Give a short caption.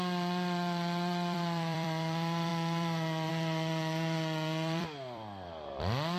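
Two-stroke chainsaw bucking a log into firewood lengths. It is held at full throttle through each cut.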